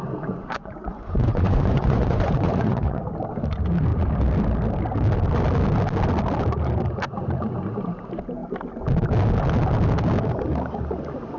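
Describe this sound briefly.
Underwater sound of a scuba diver breathing through a regulator.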